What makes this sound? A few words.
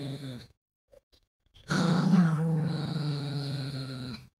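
dog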